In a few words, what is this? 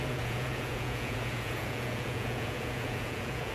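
train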